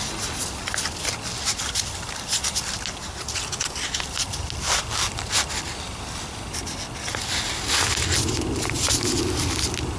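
Scattered sharp metallic clicks and light rustling from a folding multitool being handled: drawn from its nylon belt pouch, opened and put back. A low rumble runs underneath.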